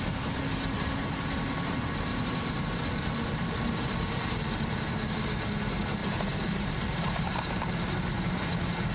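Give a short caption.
Cessna 310's twin piston engines heard from inside the cabin, a steady drone at low power as the plane slows on the landing rollout and turns off onto the taxiway.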